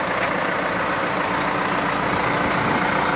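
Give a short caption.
Caterpillar 428E backhoe loader's diesel engine idling steadily.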